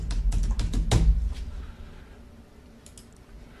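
Typing on a computer keyboard: a quick run of key taps in the first second and a half, then a few faint clicks about three seconds in.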